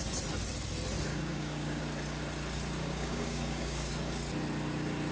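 Ariens snowblower's small single-cylinder four-stroke engine starting up: it catches at once and, after about a second, settles into a steady run as it warms up.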